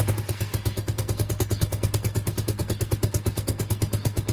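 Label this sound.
motorcycle engine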